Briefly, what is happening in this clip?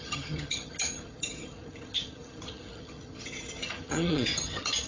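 Forks clinking and scraping on plates in scattered taps as two people eat pasta, over a steady low hum.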